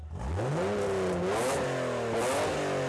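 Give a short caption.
BMW E30 engines revved hard through modified exhausts: a series of free revs, each rising and falling in pitch, with sharp pops and crackles on the overrun.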